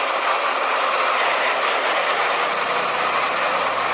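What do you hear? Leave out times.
Large Caterpillar wheel loader working, its diesel engine running steadily as an even, unbroken noise as it dumps a bucket of earth into a dump truck.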